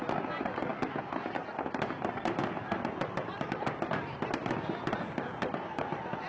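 Aerial fireworks display in full barrage: a rapid, unbroken string of shell bursts and crackle, several bangs a second.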